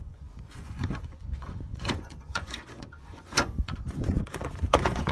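Irregular plastic knocks, clicks and scrapes as a clipped-in plastic cover above the truck's radiator is handled and worked off, with the loudest hits about one and a half, three and four and a half seconds in.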